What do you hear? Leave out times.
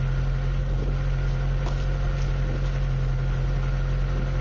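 1990 Geo Tracker's four-cylinder engine running at steady revs.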